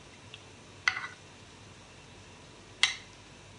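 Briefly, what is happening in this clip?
A metal spoon clinking against a stainless steel pan and a ceramic bowl: a scattered series of sharp clinks.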